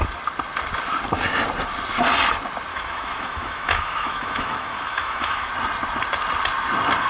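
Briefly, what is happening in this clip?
Bicycle ride on a city street heard from the bike.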